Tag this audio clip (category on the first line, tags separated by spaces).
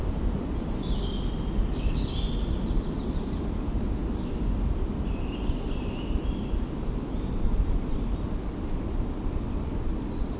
Soundscapes > Nature
nature natural-soundscape data-to-sound Dendrophone raspberry-pi alice-holt-forest sound-installation artistic-intervention field-recording modified-soundscape weather-data phenological-recording soundscape